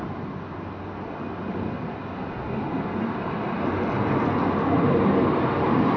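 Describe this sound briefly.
Schatzalp funicular car running along its rails, a rolling rumble that grows steadily louder as the car comes close by.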